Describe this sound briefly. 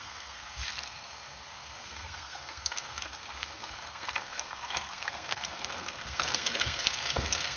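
Diced potatoes sizzling in oil in a frying pan.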